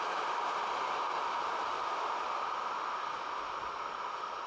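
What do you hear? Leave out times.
Freight train of container flatcars rolling away down the track, its running noise fading steadily as it recedes.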